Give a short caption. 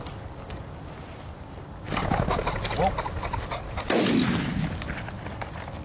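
A pheasant flushes from the grass with a brief flurry.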